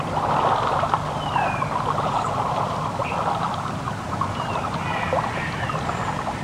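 River water flowing and gurgling in a steady rush, with a few faint short high chirps scattered through it.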